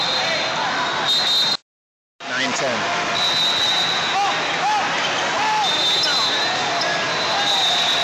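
Hubbub of a large sports hall with several volleyball games going on: many voices calling and shouting, over thin shrill tones that come and go. The sound cuts out completely for about half a second just after one and a half seconds in, and again at the very end.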